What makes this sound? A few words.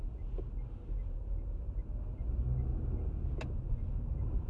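car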